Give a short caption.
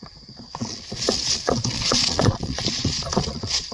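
Footsteps crunching and rustling through dry leaf litter on the forest floor, irregular and close.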